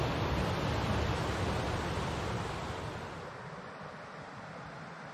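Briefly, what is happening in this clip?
Water rushing over a low rocky cascade on a forest river, a steady full rush.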